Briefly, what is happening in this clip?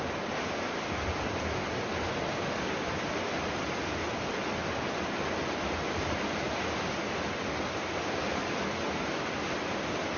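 Steady rushing noise, even and unbroken throughout, like running water.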